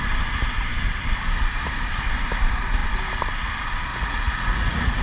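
Wind buffeting the microphone of a camera riding on a moving bicycle: a gusty low rumble over a steady hiss of the ride.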